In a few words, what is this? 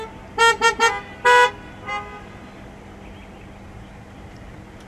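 car horn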